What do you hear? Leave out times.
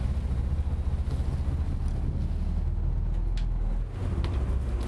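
Sportfishing boat's engines running with a steady low drone, with wind buffeting the microphone and water rushing past the hull.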